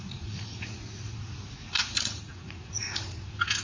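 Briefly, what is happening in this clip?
Scattered light clicks and ticks of hand tools as the screws on a small mower engine's gasketed cover are snugged down by hand, a half turn at a time. A steady low hum runs underneath.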